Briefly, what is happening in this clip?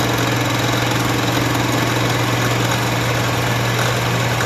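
Metal lathe running with a fly cutter spinning in its chuck, facing a small steel block held on a milling attachment: a steady machine hum with a constant low drone. The light cuts are flattening the block's convex face.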